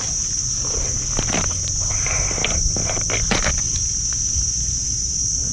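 Insects droning in a steady high-pitched buzz, with scattered footsteps and snaps of twigs and leaves as someone moves through mangrove undergrowth; one sharper snap about three seconds in.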